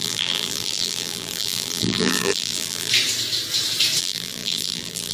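Electric shower running, water spraying steadily onto a person inside a glass shower cubicle, with a short vocal sound about one and a half seconds in.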